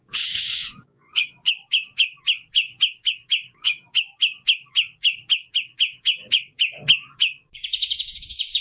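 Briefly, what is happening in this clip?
Kapas tembak bulbuls singing and chattering in a group: fast runs of repeated high, sharp notes and trills that change from phrase to phrase with brief pauses, played as a masteran recording for a magpie-robin to copy.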